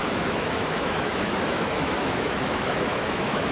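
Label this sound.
waterfall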